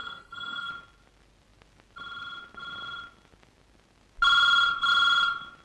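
Corded landline telephone ringing in a double-ring pattern: three pairs of short rings about a second apart, the last pair much louder than the first two.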